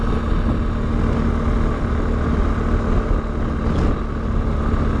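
BMW GS adventure motorcycle cruising at a steady speed, its engine a steady drone under a heavy low wind rumble on the rider's microphone.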